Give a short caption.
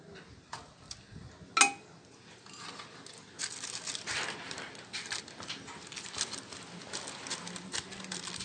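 Paper lining of a tray crinkling and rustling in many short crackles as a silicone spatula presses soft chocolate dough flat into it. There are a couple of sharp knocks.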